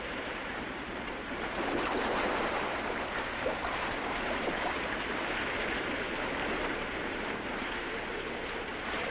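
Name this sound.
waves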